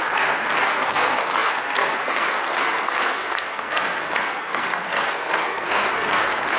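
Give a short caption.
Audience applauding steadily, a dense unbroken clatter of many hands clapping.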